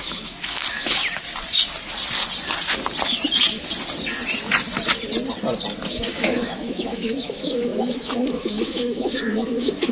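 Doves cooing, a low wavering call that runs on through the second half, with small birds chirping throughout.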